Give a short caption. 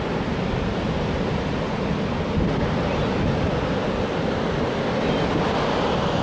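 Heavy storm-swell surf breaking and washing up the beach: a steady rushing of whitewater, with wind buffeting the microphone.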